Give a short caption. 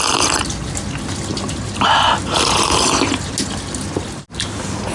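A person eating a big bowl of spicy Korean fire-chicken instant noodles, slurping and chewing them in short separate bursts. The sound is broken by several abrupt cuts.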